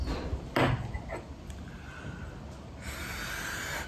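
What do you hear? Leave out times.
Breath blown through a metal straw onto wet acrylic pour paint.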